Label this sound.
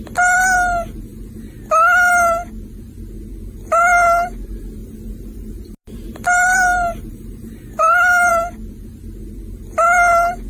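cat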